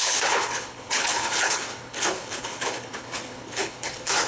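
Cardboard box and plastic packaging being handled as a small power inverter is unpacked: a series of short clicks, rustles and scrapes, the sharpest about a quarter second in.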